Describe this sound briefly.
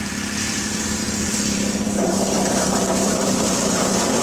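Saito 100 four-stroke model-aircraft engine running at low throttle as the RC plane lands and rolls on grass. It grows louder as the plane comes closer, and its note wavers up and down.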